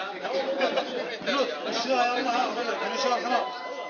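Several men's voices talking over one another in casual chatter; no drumming is heard.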